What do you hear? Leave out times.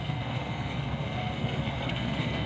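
Combine harvester cutting rice: its engine and cutting and threshing machinery run steadily, growing louder as the machine comes up close.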